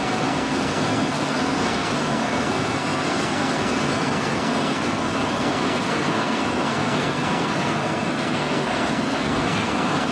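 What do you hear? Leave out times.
Industrial machinery running steadily, giving a loud continuous mechanical din with a few faint steady whine tones over it and no change throughout.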